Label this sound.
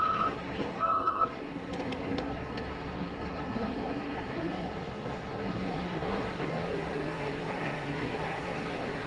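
excavator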